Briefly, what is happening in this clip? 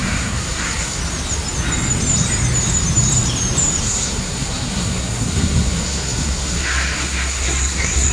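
Countryside woodland ambience: several birds calling now and then, with runs of high, thin chirps, over a steady low rumble.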